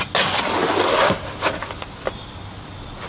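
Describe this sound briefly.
A shovel scooping wet concrete from a wheelbarrow.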